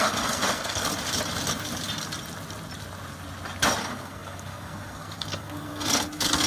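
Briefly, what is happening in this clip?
Antraquip AQ-4 hydraulic rock grinder's rotating cutter drums grinding into hard limestone: a dense crackling and rattling of breaking rock over the steady drone of the Komatsu PC360 excavator's diesel engine and hydraulics.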